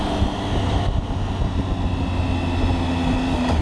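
Triumph three-cylinder motorcycle engine running steadily while riding along a road, with wind noise over the bike's mounted camera.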